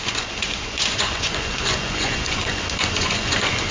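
Small irregular clicks and ticks of beads and metal wire knocking together as a loose wire end on a beaded wire snowflake is handled and moved into place. The sharper clicks come at the start, about a second in, and near the end.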